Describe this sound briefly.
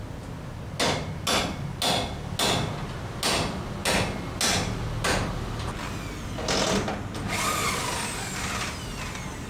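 Construction work.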